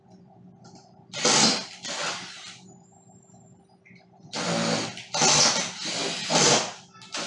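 Cordless drill driving screws up through a metal mounting bracket into the ceiling, running in short bursts: two about a second in, then several more from about four and a half seconds in.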